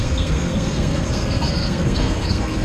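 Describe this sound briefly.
Small birds chirping in short falling notes over a steady low rumble, with a fast, even high-pitched pulsing throughout.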